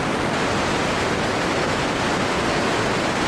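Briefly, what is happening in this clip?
Crystal River rushing over its falls: a steady, unchanging wash of white water.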